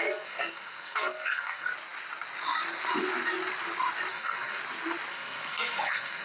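Minced mutton (keema) sizzling on a large hot tawa as a metal spatula turns it, with sharp clacks and scrapes of the spatula against the griddle. The sizzle is a steady hiss that grows louder about one and a half seconds in. The keema is nearly done, its last added water cooked off.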